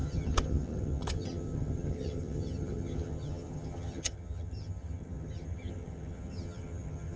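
Small birds chirping over and over, each a short falling chirp, above a low rumble. A few sharp clicks cut through, the loudest about three and a half seconds in.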